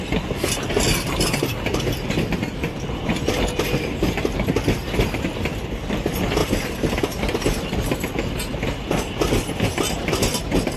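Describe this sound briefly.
Narrow-gauge passenger cars rolling past, their wheels clattering and clacking over the rail joints.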